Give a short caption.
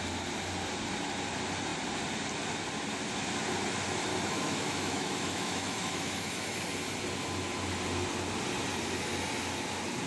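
Class 150 Sprinter diesel multiple unit pulling away from a station, its underfloor diesel engines revving up under power.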